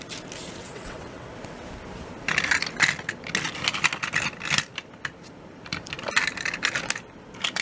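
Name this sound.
plastic packaging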